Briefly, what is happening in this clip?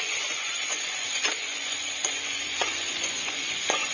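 Chopped onions sizzling in hot oil in an iron kadai, a steady hiss.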